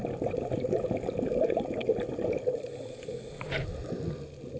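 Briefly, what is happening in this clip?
Scuba diver breathing through a regulator, heard underwater.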